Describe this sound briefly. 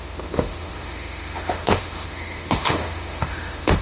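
Flour scoop knocking and tapping against a stainless steel mixing bowl as bread flour is scooped in, about nine sharp knocks at irregular intervals, a few with a faint ring.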